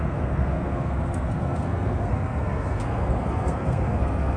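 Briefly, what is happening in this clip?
Steady rumble of a Boeing 737-8 airliner cabin in flight, from engine and airflow noise, with a few faint clicks.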